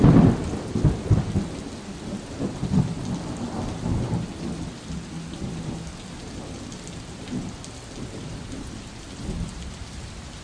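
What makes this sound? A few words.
thunderstorm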